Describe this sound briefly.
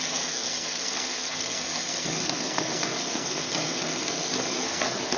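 Snack puff ring extruder running: a steady machine hum with two held tones under a strong hiss.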